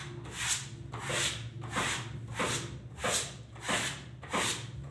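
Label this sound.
wallpaper rubbing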